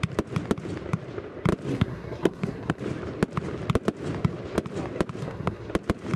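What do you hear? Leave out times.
Consumer fireworks battery (Elite Brand Event Box Palm Battery W-105) firing shot after shot without a break.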